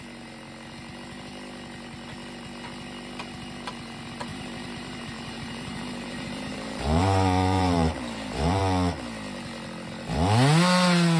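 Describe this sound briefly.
Chainsaw ripping lengthwise through an oak log in a homemade Alaskan-style chainsaw mill, running at high revs under load.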